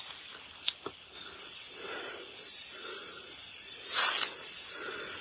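Steady high-pitched chirring of insects, with faint soft sounds recurring about once a second and a few small clicks.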